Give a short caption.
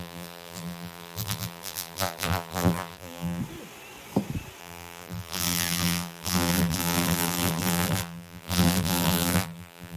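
Small scattered clicks and knocks as worm-drive hose clamps are loosened with a screwdriver and a segmented wooden block is handled on a workbench.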